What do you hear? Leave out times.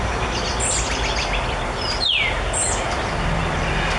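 Fledgling European pied flycatcher calling for a parent.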